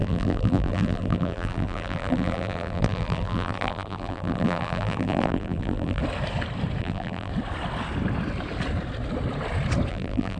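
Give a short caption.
Wind buffeting the microphone over the wash of sea water around a boat, with a few small clicks and knocks.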